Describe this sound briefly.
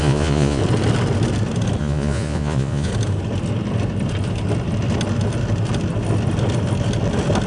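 Car driving along a gravel road, heard from inside the cabin: a steady low rumble of engine and tyres on gravel.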